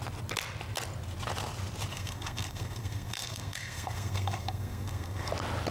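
A handful of sharp, dry snaps and clicks, the loudest two about half a second in and two more near the middle, from a Communion host being broken and handled close to the altar microphone. A low steady hum runs underneath.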